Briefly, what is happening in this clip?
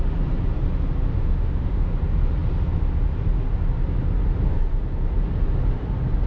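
Car driving at a steady pace, a constant low rumble of road and engine noise.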